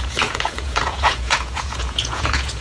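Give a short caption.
Eating sounds at the table: chewing and biting into seafood boil, with many scattered short sharp clicks and cracks as shellfish and crab legs are handled and broken open. A steady low hum runs underneath.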